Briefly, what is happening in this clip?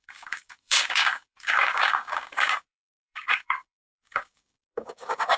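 A plastic zip-lock bag rustling and crinkling in the hands, with light clicks of metal tweezers and small metal washers and rings as they are dropped into the bag.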